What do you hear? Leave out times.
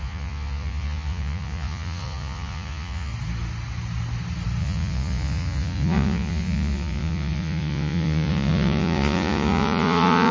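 Track-day cars driving past on a race circuit one after another, engines rising and falling in pitch as they pass.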